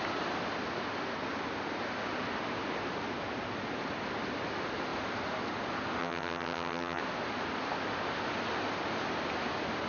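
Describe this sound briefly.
Gulf surf breaking and washing up the beach.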